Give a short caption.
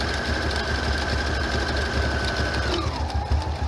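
Electric sewing machine stitching around an appliqué, its motor whining.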